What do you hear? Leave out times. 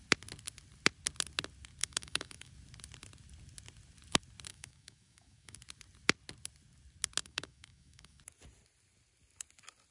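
Campfire crackling: burning wood popping in many irregular sharp snaps over a low rumble.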